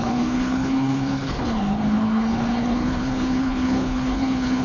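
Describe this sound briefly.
Inside the cabin of a 1600 Mk2 Ford Escort rally car, its four-cylinder engine is revving up through the gears at full speed.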